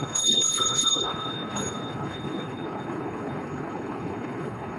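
Small altar bell (sanctus bell) struck several times in quick succession, ringing out clear and dying away by about three seconds in. It marks the consecration and elevation of the chalice.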